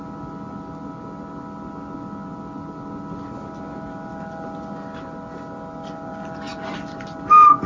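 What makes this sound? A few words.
whistle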